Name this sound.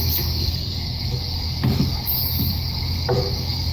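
squeaking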